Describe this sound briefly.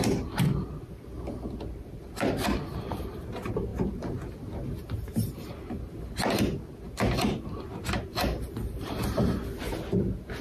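Scattered sharp clicks and knocks, with faint rustling between them, as rubber roof-rail weatherstripping is pressed and squeezed into its metal channel on a car roof rail.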